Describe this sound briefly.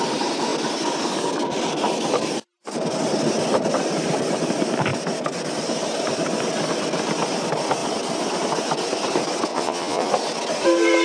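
Miniature steam locomotive on the move: a short blast of its steam whistle.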